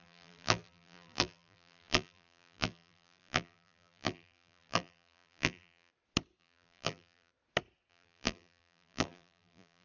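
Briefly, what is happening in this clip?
Axe chopping through a dead fallen log.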